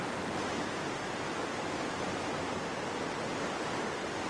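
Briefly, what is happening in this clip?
A mountain river swollen and muddy after a typhoon, rushing through white-water rapids over rocks: a steady, loud rush of water.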